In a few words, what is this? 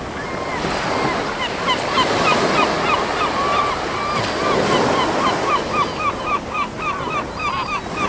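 gulls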